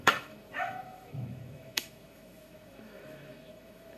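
Small novelty rubber erasers and their parts being handled and fitted together over a card package, with two sharp clicks about two seconds apart.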